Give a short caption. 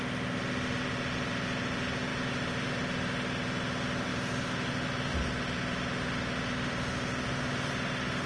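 John Deere 3038E compact tractor's three-cylinder diesel engine running steadily as the tractor brings its loader forks up to the load.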